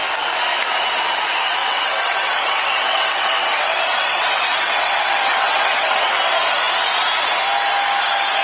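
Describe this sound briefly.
Large arena crowd cheering and applauding steadily, with short shrill whistles rising above the noise now and then.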